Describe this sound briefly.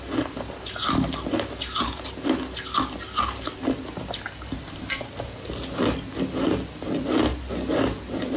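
Shaved ice being chewed close to the microphone: a loud, dense run of fast crunches and crackles.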